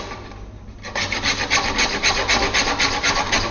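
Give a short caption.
A fired-clay diya (earthenware oil lamp) being grated on a small handheld kitchen grater with a perforated metal blade: a steady, rapid rasping of back-and-forth strokes that grinds the clay to powder.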